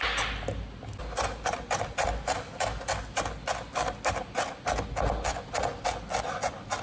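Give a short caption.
Kitchen knife cutting through raw peeled potato on a bamboo cutting board in a few crunching strokes.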